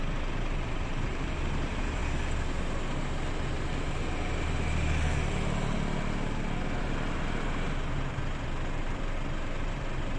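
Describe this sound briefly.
A distant airliner's engines drone steadily as it climbs away after takeoff.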